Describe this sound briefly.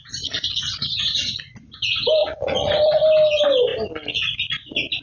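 Small cage birds chirping throughout.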